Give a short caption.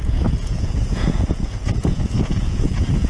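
Wind buffeting the microphone of a mountain bike at speed, over the noise of its tyres on loose dirt, with frequent short knocks and rattles from the bike over bumps.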